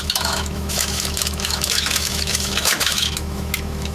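A dense run of sharp clattering and crackling knocks, as of objects being handled and set down, lasting about three and a half seconds, over a steady low hum.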